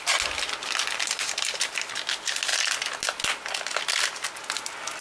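Foil wrapper of a World of Warcraft TCG booster pack crinkling as it is handled and torn open, with a few sharp crackles.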